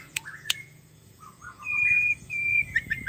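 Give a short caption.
Female white-rumped shama (murai batu) singing and calling: a run of short, varied whistled and chattering phrases with gaps between them, and sharp clicks scattered through.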